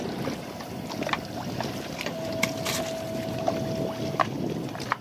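Wind and water noise around a small boat, with scattered light clicks and knocks on deck and a faint steady tone for about two seconds in the middle.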